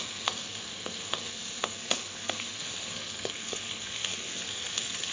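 Chicken and tomato masala sizzling in oil in a karahi as it is stirred, with irregular sharp clicks of the spoon knocking and scraping the pan. A faint steady low hum runs underneath.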